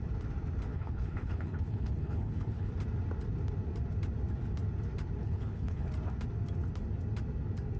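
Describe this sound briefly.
Airbus A380 takeoff heard from inside the cabin: a loud, steady, deep rumble of the Rolls-Royce Trent 900 engines at takeoff thrust as the jet rolls down the runway and lifts off.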